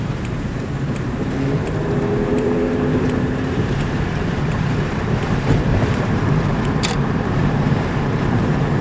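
Steady engine and road noise inside the cabin of a moving vehicle, with a brief steady hum about two seconds in and a single click about seven seconds in.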